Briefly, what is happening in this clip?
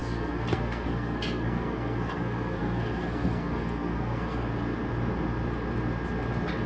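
Steady hum with a thin high whine running under it, and scattered light clicks and taps as a black cardboard product box is handled and its lid opened.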